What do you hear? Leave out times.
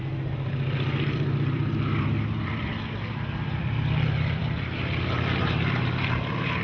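PZL-106 AR Kruk's seven-cylinder radial engine and propeller running at power overhead, the drone swelling and easing in loudness a few times as the aircraft banks and turns.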